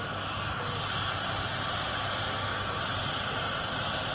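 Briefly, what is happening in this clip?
Steady high whine of jet aircraft engines on an airport apron.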